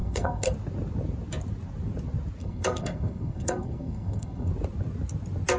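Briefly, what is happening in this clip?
Firewood burning in a Soomloom MECA mini wood stove: irregular sharp crackles and pops, a handful standing out clearly, over a faint low rumble.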